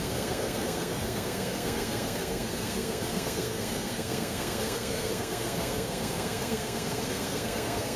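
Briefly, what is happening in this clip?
Narrow-gauge steam train hauled by the 1914-built locomotive 99 6101, under way. A steady, loud rush of running noise and steam, heard close up from an open carriage window.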